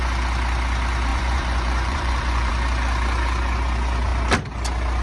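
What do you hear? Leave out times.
MAN TGX 18.470 tractor unit's 12.4-litre straight-six diesel idling steadily.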